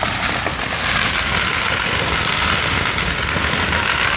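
Ground fountain firework spraying sparks: a steady, even hiss with scattered crackles.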